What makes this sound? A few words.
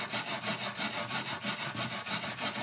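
wire brush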